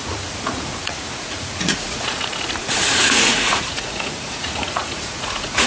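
Guinea pigs moving about on a fabric floor mat: faint scattered ticks and taps, a single sharp click about half a second in, and a short rustle of the cloth tunnel about two and a half seconds in.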